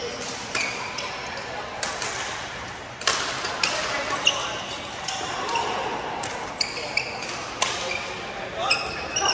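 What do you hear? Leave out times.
Badminton rackets striking shuttlecocks in repeated sharp pops, from this court and neighbouring ones, with court shoes squeaking on the floor and a murmur of voices, echoing in a large sports hall.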